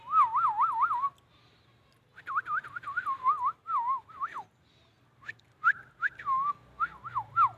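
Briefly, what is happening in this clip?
Indian ringneck parrot whistling.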